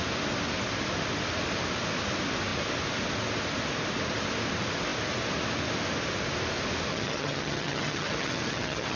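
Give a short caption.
Steady rushing of flowing stream water.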